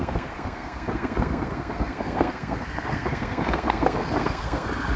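Bus travelling at speed: engine and road noise, with wind buffeting the microphone.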